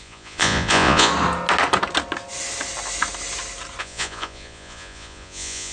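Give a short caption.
Hammer blows on a steel stitching chisel, driving it through leather to punch stitch holes.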